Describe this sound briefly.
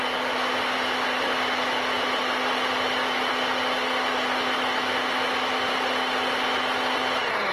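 Countertop blender with a glass jar running at a steady speed, blending chipotle peppers into a paste, with a steady motor whine.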